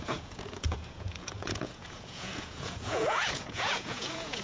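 The plastic edge of a soft-top window panel sliding into its channel along the top's rail, making a run of short scraping rasps. Two longer rising rasps come a little after three seconds in.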